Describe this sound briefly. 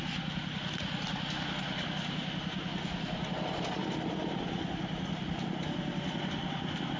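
A small engine running steadily at an even pulse, with faint voices in the background.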